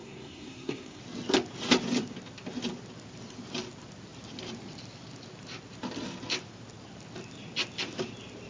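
Lace monitor's claws clicking and scratching as it clambers over a metal ledge and a bare hand: scattered short, faint clicks, in little clusters about 1.5, 3.5, 6.5 and 7.5 seconds in.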